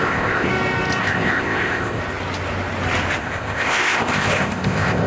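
Horns sounding a steady chord at a ship launch, fading out about two seconds in. Then a loud rushing noise swells with sharp bursts around four seconds in.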